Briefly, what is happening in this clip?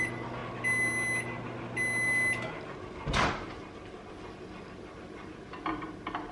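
Microwave oven running with a steady low hum.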